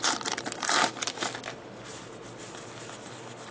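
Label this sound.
card pack wrapper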